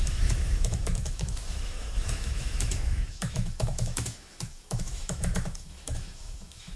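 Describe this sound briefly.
Typing on a computer keyboard.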